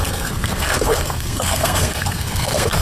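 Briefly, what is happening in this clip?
Shallow water splashing and sloshing in many short, irregular splashes as an angler wades and fights a hooked fish, over a low steady rumble.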